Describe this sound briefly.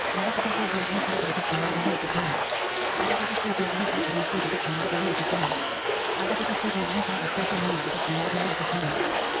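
Steady, unbroken rushing noise like running water, used as the masking track of a subliminal recording.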